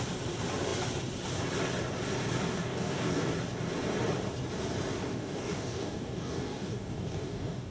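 Spray from a D&S 5000 in-bay car wash gantry drumming on the car's body and windows, heard from inside the cabin, surging about once a second as the spray sweeps over and easing off near the end. The car's engine runs underneath as a steady low hum.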